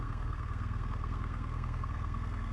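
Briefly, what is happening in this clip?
BMW R1200GS flat-twin engine running steadily as the motorcycle is ridden at low speed through narrow streets.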